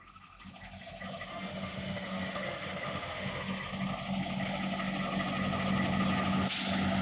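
Semi truck's diesel engine idling with a steady rumble, growing steadily louder as it is approached. A brief sharp hiss comes out about six and a half seconds in.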